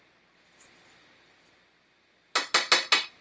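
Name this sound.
mixing bowl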